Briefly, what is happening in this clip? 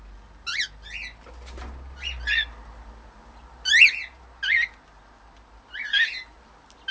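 Cockatiels chirping.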